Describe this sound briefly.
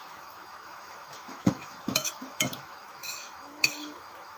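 Scattered clinks and knocks of utensils and stainless-steel bowls handled on a table during food preparation, coming at irregular moments with short quiet gaps between them.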